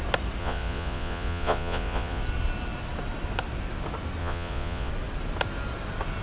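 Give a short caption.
Wind rumbling on the microphone.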